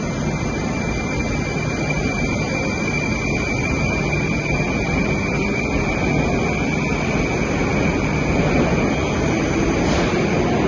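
Steady, loud noise of a metro train on an underground station platform, with a thin high whine held through most of it; the noise swells a little toward the end.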